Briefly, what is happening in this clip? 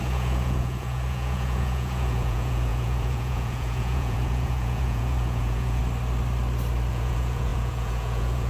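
Heavy diesel engine of earthmoving machinery running steadily with a deep drone.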